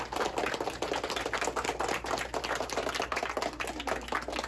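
A group of children and an adult applauding: many hands clapping in a dense, steady patter.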